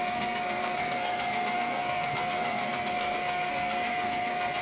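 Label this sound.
lathe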